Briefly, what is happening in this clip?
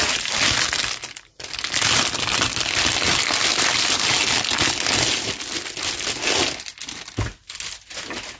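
Clear plastic sleeve around a rolled canvas crinkling and rustling as it is handled and pulled open.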